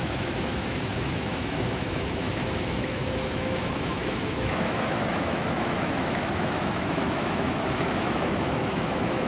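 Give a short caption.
Water released under high pressure from a dam outlet, rushing and churning white down a concrete spillway channel: a loud, steady rush of water.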